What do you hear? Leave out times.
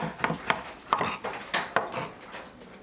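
Kitchen knife chopping a garlic clove on a wooden cutting board.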